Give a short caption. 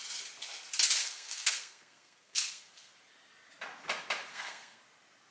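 Cooking utensils and cookware clinking and scraping at the stove, in a few separate bursts.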